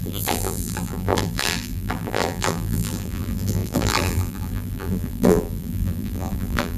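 Hard plastic toy-castle pieces clicking and knocking as a part is handled and snapped into place, with the sharpest snap about five and a half seconds in.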